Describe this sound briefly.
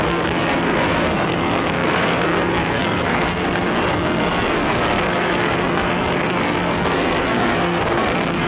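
Motorcycle engine running at steady highway speed, heavily buffeted by wind on the microphone.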